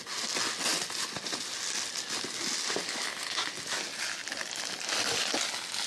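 Cardboard box being handled and opened, with irregular rustling and crinkling and small clicks of cardboard and packing.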